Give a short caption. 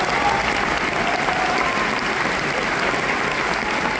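Theatre audience applauding steadily.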